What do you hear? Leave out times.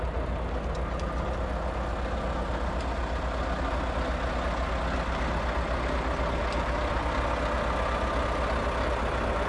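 2015 Mack CHU613 truck tractor's heavy diesel engine idling steadily, with a few faint clicks.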